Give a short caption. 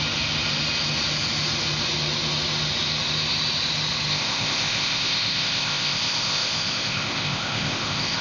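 Airbus A319's IAE V2500 turbofan engines running at taxi power, a steady jet whine over a low hum.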